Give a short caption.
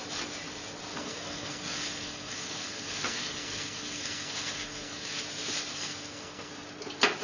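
Oil heating in a non-stick frying pan on a gas burner.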